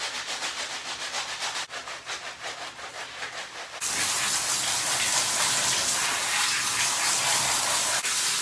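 Rubber-gloved hand scrubbing shampoo into a wet poodle's coat in quick repeated strokes. About three and a half seconds in, a handheld shower head comes on suddenly with a steady, louder hiss of spray, rinsing the shampoo off the dog.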